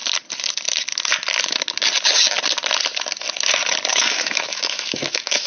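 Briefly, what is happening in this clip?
Foil wrapper of a Pokémon Hidden Fates booster pack crinkling and crackling as it is handled and torn open. The crackling is dense and continuous.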